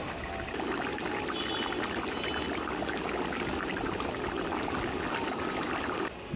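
Thick fish curry bubbling in a large kadai: a steady seething with many small pops. It stops suddenly near the end, followed by a single low thump.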